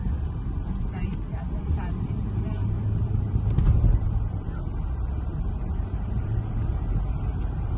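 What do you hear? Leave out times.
Car engine and tyre rumble heard from inside the cabin while driving along a city street, a steady low drone with small swells in loudness.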